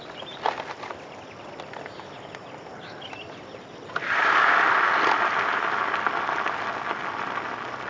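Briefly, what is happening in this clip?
Prata flatbread sizzling in a hot grill pan on a portable gas stove.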